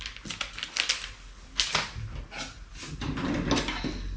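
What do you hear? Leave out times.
Kitchen utensils being handled: a run of light clicks and taps.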